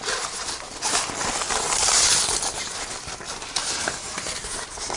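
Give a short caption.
Softbox diffuser cloth rustling as it is stretched over the frame and fitted to its edges, with scattered light taps and clicks.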